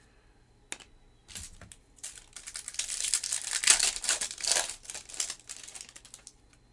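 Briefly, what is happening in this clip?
Foil wrapper of a 2019 Topps Chrome card pack being torn open and crinkled: a few light clicks.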